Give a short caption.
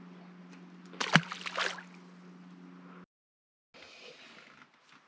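Steady low hum of a boat's trolling motor.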